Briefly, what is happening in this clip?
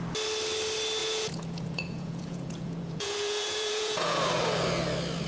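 Electric hand mixer running with its beaters in a bowl of whipped cream and custard, a steady motor hum with a higher whine coming and going.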